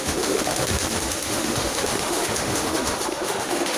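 Domestic pigeons cooing, over a steady rustling, scuffling noise.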